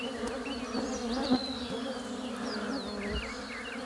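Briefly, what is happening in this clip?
Swarming gnats buzzing close around the microphone: a faint, steady hum.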